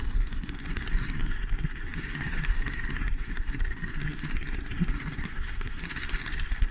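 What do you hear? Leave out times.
A two-wheel walking tractor's single-cylinder diesel engine runs loud and steady while it pulls a trailer loaded with rice sacks through mud.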